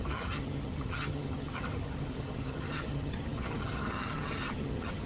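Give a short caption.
Extra-fine nib of a Faber-Castell Hexo fountain pen scratching across paper in many short strokes.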